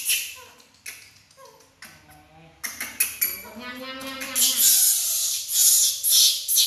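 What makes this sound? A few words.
baby monkey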